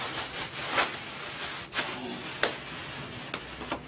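Thin plastic bags rustling and crinkling as they are handled and pulled open, with a few sharp crackles.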